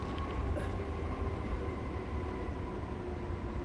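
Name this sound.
background rumble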